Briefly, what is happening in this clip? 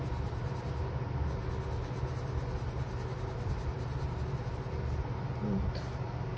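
Watercolour pencil lead scratching on paper in rapid back-and-forth shading strokes.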